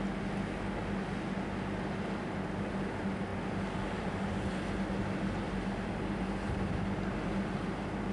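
Outboard motor of a small motorboat running steadily, a constant droning hum.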